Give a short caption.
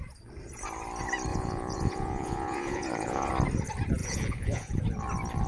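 An African buffalo bellowing in distress while a wild dog pack bites it. There are three long, drawn-out calls, each with a short break between them.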